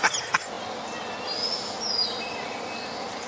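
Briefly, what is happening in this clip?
Steady outdoor background noise among palms and long grass.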